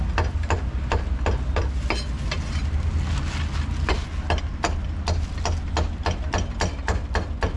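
Cleaver chopping meat on a wooden chopping board: a steady run of sharp chops, about three a second, quickening a little in the second half, over a steady low hum.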